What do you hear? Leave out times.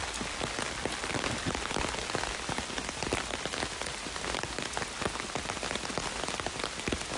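Heavy rain falling on an umbrella overhead: a steady hiss of rain with many sharp, close drop strikes on the canopy.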